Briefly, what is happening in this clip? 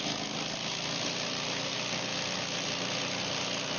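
Electric embroidery sewing machine running steadily, its needle stitching a design into sheer fabric.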